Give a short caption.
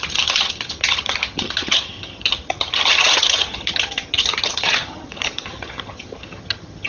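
Crinkly plastic wrappers of mini mochi crackling as they are peeled open by hand.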